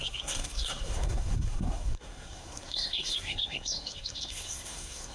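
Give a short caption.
Songbird singing.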